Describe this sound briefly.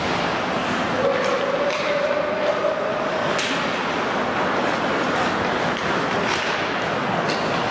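Ice hockey skates scraping and carving on the rink ice, with sharp clacks of sticks and puck now and then, echoing in an indoor arena.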